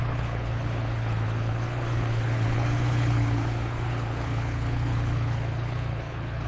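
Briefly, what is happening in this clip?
McLaren 720S twin-turbo V8 running at low revs while the car creeps along in traffic. The low engine note is steady.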